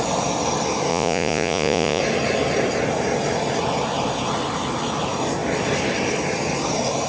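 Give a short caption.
Handheld gas torch flame blowing steadily over wet epoxy resin to pop the air bubbles brought up by stirring.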